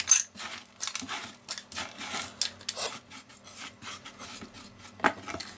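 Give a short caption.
Cleaver chopping white chocolate on a wooden chopping board: rapid sharp knocks of the blade on the wood.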